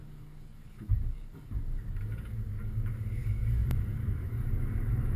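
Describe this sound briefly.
Toyota 86/Scion FR-S's flat-four engine and road noise heard from inside the cabin as a low rumble, which grows steadily louder as the car pulls away and picks up speed.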